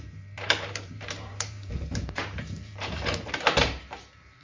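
A series of knocks and clicks from the wooden cabinet of an old coin-operated pfennig slot machine as it is handled and opened. A low steady hum stops about two seconds in.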